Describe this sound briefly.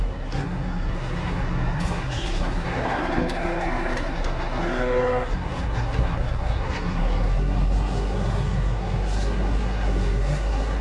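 Ursus 914 tractor's diesel engine running steadily under load, heard from inside the cab, with scattered knocks and rattles.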